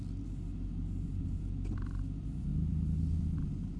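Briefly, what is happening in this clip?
Plow truck's engine running, heard from inside the cab, its low hum rising and falling several times as the truck is driven and pushes snow, with a few faint knocks.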